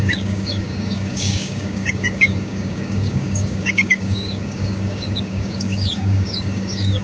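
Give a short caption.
Bulbul nestlings giving many short, high chirps while begging with gaping bills, over a steady low hum.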